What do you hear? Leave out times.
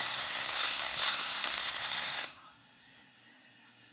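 Electric arc welding a steel shock bracket to a trailer axle.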